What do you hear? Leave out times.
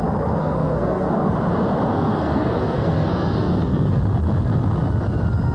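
SR-71 Blackbird's afterburning jet engines.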